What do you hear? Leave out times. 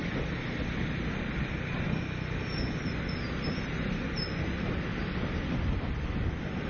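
Wind rushing over the microphone on a moving motorcycle, over a steady hum of motorbike engines and road noise.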